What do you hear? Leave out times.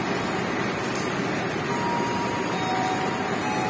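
Diesel-electric locomotive idling at the platform, a steady engine hum with no change in level, while it waits to depart. A few faint short high tones come and go over it.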